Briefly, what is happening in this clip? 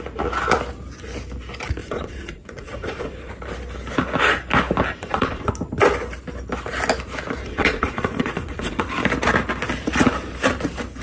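Paperboard gift box being opened by hand: irregular rustling, scraping and sharp taps as the flaps are pulled open and the bottle inside is handled.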